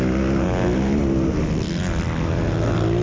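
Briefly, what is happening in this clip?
Honda CRF230 dirt bike's air-cooled single-cylinder four-stroke engine heard from on board, revving up and dropping back again and again with throttle and gear changes under race load.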